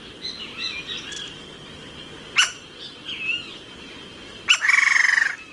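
Woodpecker calls: a single sharp note about halfway through, then a louder nasal, rapidly stuttering call lasting nearly a second near the end, with faint chirps of other birds between.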